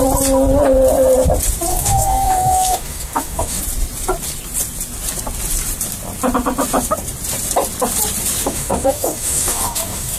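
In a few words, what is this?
chicken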